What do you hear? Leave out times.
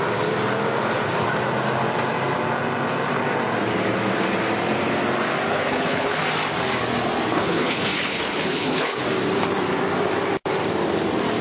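Several hobby stock race car engines running hard at once on a dirt oval, their pitch rising and falling as the cars lap through the turns.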